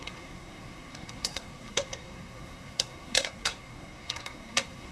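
Irregular sharp clicks and ticks of a small security Torx key working tight screws loose in a battery pack's hard plastic case. Several of the clicks come close together in the second half.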